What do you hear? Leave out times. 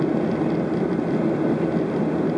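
Steady cabin noise inside a Boeing 737-700 in flight: the CFM56-7B turbofan engines and the rush of air over the fuselage make an even, low drone, with a faint steady whine above it.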